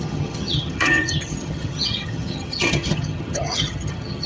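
Two faint clinks of a spoon and a glass lid against a metal cooking pot as the curry is stirred and covered: one about a second in with a short ring, another just before three seconds.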